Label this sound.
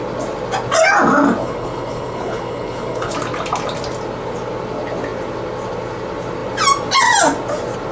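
puppy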